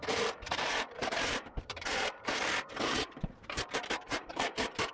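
Cordless impact driver running nuts onto the bolts of a plow blade's cutting edge in a string of short rattling bursts, which turn shorter and quicker about three seconds in.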